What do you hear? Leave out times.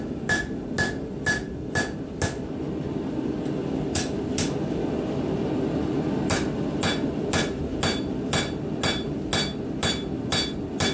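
Blacksmith's hand hammer striking a red-hot steel tomahawk head on an anvil, with a ringing note on each blow.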